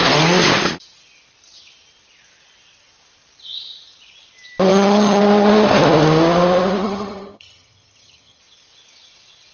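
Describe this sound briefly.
Rally car engines revving hard and shifting up and down as the cars run a gravel stage, heard in four separate passes that cut in and out sharply. Between the passes it is quiet, with birds chirping faintly.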